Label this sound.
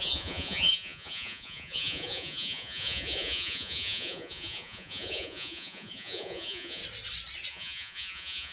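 budgerigar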